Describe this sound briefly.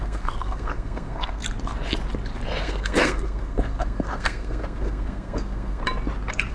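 Close-miked biting and chewing of a large steamed bun with a green-bean filling: soft, wet mouth sounds with many small sharp clicks and a few louder bites. A steady low hum runs underneath.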